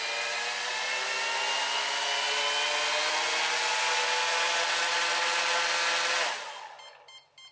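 Cheerson CX-20 quadcopter's three working brushless motors spinning their props at low throttle, a steady whir slowly rising in pitch, which cuts out about six and a half seconds in and spins down. Then a string of rapid short beeps from the fourth motor, which will not power up: a fault that points to a bad ESC board or motor.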